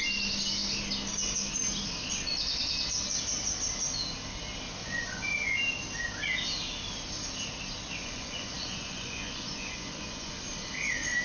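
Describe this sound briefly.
Small songbirds outside chirping and giving short, fast trills again and again.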